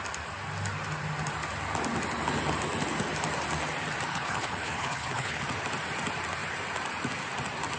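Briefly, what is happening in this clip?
Model railway freight train running past on curved track: a steady rattle of small wheels over the rails with a low hum.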